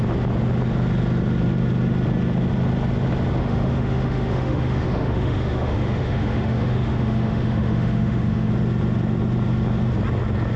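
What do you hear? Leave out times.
Honda Shadow Spirit VT750's V-twin engine running steadily under way on a gravel road, over a constant hiss of tyres and wind.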